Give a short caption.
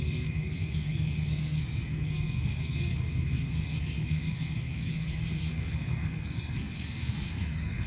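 Night insect chorus.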